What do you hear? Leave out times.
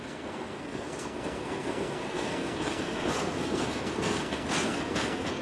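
Freight cars (covered hoppers and boxcars) rolling past: a steady rumble of steel wheels on the rail with a clickety-clack over the rail joints.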